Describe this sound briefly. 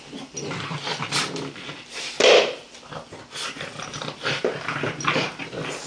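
Two French Bulldog puppies growling in play as they tug and wrestle over a plush toy, in low rumbles that keep starting and stopping.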